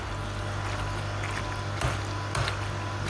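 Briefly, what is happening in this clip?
Macaroni salad in mayonnaise dressing being stirred with a spoon in a stainless-steel bowl: wet squishing.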